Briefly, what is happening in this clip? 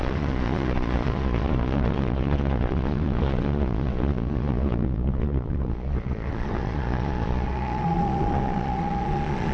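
Go-kart engine running at racing speed, heard from on board under heavy wind buffeting on the microphone.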